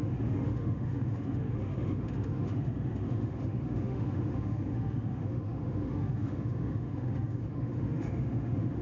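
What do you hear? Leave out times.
Steady, loud airliner engine and airflow noise heard inside the passenger cabin as the plane climbs after takeoff. It is an even, unbroken drone with most of its weight in a low rumble.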